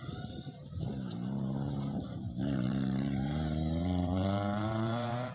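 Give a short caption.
Off-road rally 4x4's engine revving hard as it accelerates away on a dirt track.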